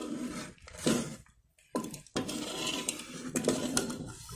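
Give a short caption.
Metal ladle stirring watery mutton curry in a pressure cooker, scraping and clinking against the pot's sides.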